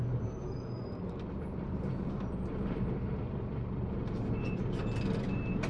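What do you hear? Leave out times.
Scania CN270UB city bus heard from inside, its Scania DC9 five-cylinder diesel running steadily under way.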